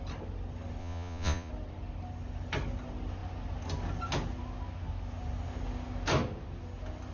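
Steady low engine rumble with about five sharp clanks as the trailer's tandem release handle is worked, the loudest about six seconds in. Near the end a steady 1 kHz test-tone beep sounds for about a second over TV colour bars.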